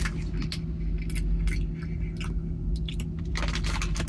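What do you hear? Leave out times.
Foil snack pouch crinkling as fingers rummage in it and pick out fruit snacks.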